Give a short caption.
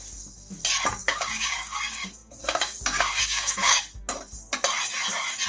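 Steel ladle scraping and stirring dry lentils (toor, chana and moong dal) around a stainless-steel kadai as they dry-roast. The grains rattle against the metal in repeated scraping strokes with brief pauses.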